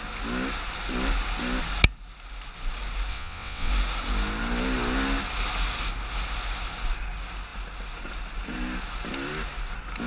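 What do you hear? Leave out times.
Off-road vehicle engine heard from the rider's helmet, revving up and down over and over as it accelerates and backs off along a trail, with a steady low rumble of wind on the microphone.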